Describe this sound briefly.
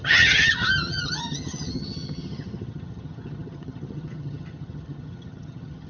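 A small child's voice.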